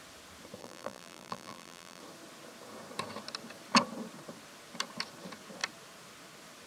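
Dry fallen leaves crackling and rustling in a scattered run of sharp clicks, the loudest about three and a half seconds in.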